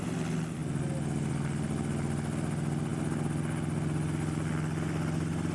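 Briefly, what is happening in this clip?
Enstrom F-28C light helicopter running.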